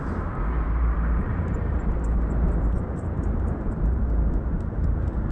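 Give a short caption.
Car cabin noise while driving: a steady low rumble of engine and tyres on the road.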